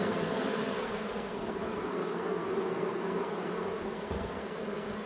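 A newly hived honey bee swarm roaring inside the hive: a steady hum of many beating wings.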